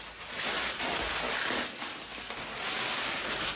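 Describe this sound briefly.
Household handling noises.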